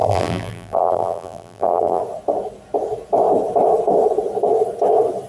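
Marker writing on a whiteboard: a dozen or so short scratchy strokes with brief pauses between words.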